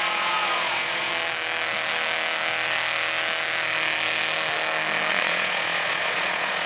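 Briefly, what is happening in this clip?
Pickup truck engine held at high, steady revs while the truck churns through deep mud in a mud-bog pit, its wheels spinning.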